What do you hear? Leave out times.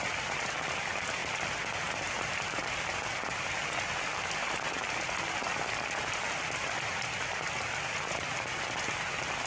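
Steady rain falling on the broad leaves of the tree canopy.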